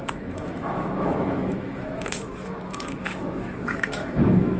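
Candy floss slime being pressed and stretched by hand, giving scattered small sticky clicks and pops over a steady background hum. A louder muffled noise comes near the end.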